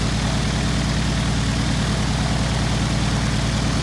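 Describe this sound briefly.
UL Power UL520iS six-cylinder aircraft engine cranked and catching.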